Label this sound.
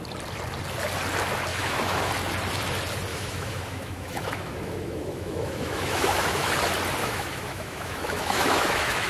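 ocean waves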